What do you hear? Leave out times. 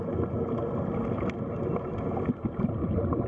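Underwater ambience: a steady rushing, gurgling water noise with a few sharp clicks.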